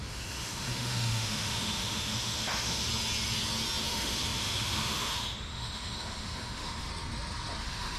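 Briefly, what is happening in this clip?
Street ambience.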